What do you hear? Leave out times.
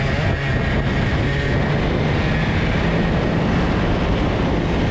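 Single-cylinder two-stroke IAME kart engine heard onboard under racing load.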